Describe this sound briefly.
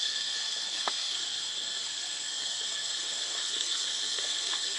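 A steady high-pitched insect chorus.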